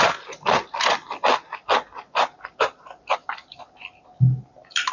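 Close-up crunchy chewing of small, crisp McDonaldland cookies, about two crunches a second, growing fainter after about four seconds.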